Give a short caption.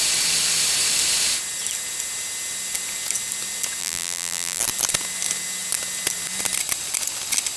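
Steady room-tone hiss with scattered small knocks and clicks as wooden chair parts fitted with dowels are picked up, turned and set down on the workbench.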